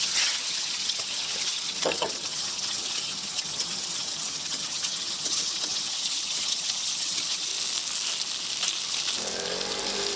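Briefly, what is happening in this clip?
Mandu (Korean dumplings) pan-frying in oil on a flat steel griddle, a steady sizzle.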